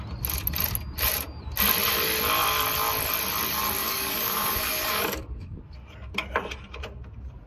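Cordless power wrench spinning a bolt: three short bursts, then one longer run of about three and a half seconds that stops suddenly, followed by a few light clicks of the socket and extension.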